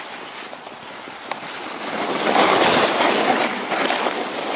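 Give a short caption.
Snowboard sliding and scraping over packed snow while riding downhill, with wind rushing over the microphone.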